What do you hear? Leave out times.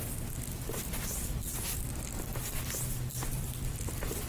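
Fingers kneading and sliding over oiled skin on a neck during a deep tissue massage: soft, irregular rubbing and squishing noises over a low steady hum.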